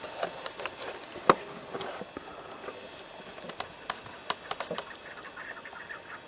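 Scattered sharp clicks and taps, the loudest just under one and a half seconds in, over faint short repeated bird calls.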